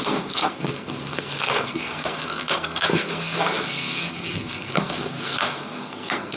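Sheet of 80 g/m² office paper being folded and creased by hand: quiet, irregular crinkles and rustles with a few sharper papery clicks.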